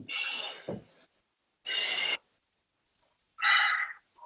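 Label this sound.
breathing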